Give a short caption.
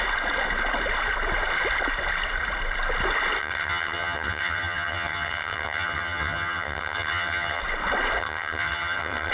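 Stream water running and gurgling steadily, with a continuous rushing close to the microphone and some steady high tones above it.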